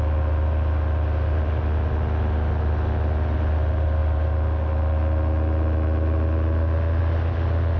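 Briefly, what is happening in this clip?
Engine and propeller of an open-frame ultralight aircraft droning steadily in cruising flight, with wind rushing past the open-air microphone. The engine note shifts slightly in pitch a couple of times.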